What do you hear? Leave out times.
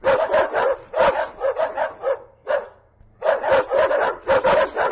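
Dog barking over and over, in runs of quick barks with short breaks between them.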